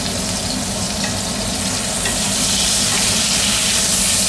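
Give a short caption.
Beef steak sizzling steadily in hot fat in a cast iron skillet, with a few light clicks early on the way.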